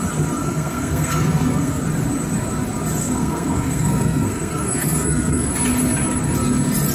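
Toilet paper rewinding line running, with jumbo parent rolls unwinding on belt-driven unwind stands: a steady mechanical rumble with a thin high whine on top and a few faint clicks.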